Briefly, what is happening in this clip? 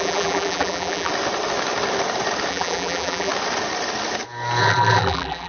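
A wood lathe spinning a wooden blank while a hole saw cuts into it, in several spliced stretches.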